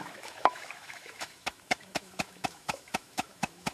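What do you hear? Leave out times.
Wooden pestle pounding red chilies, garlic and salt in a mortar.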